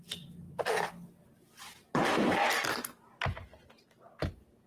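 Trading cards and a cardboard pack box being handled by hand: a click and a short rustle, then a louder scraping slide lasting about a second, then two soft thumps on the box.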